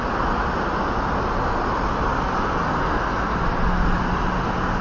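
Steady city traffic noise from cars on a wide street, with a low steady hum joining about three and a half seconds in.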